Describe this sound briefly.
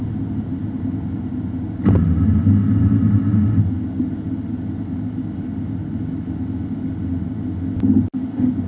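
Car engine idling, heard from inside the parked car's cabin.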